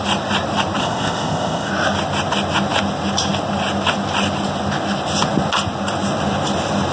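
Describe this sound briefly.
Pencil scratching on paper in quick short strokes.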